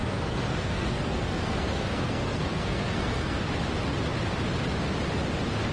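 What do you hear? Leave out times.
Grumman Tiger light single-engine plane in flight, picked up by a camera mounted outside on the tie-down ring: a loud, steady rush of slipstream wind with the engine and propeller droning underneath, heaviest in the deep end.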